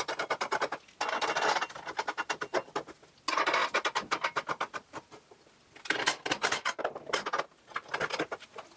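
Steel nuts being spun by hand down the threaded bolts of galvanised strut (unistrut) clamp bars, a fast metallic clicking rattle of thread on thread. It comes in about five runs of a second or two each, with short pauses between.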